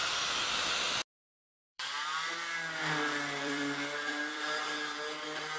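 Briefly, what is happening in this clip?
Power sanding of pine planks: an angle grinder fitted with a sanding disc runs steadily with a high whine.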